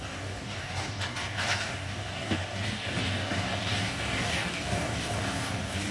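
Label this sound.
diesel locomotive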